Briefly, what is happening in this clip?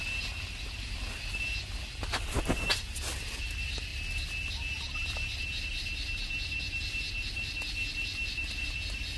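Insects trilling steadily on one high pitch.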